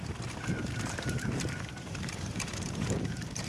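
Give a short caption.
Mountain bike running fast down a rocky trail: a constant low rumble of wind on the helmet-mounted camera's microphone, with the rattle and clatter of tyres and frame over loose stones throughout.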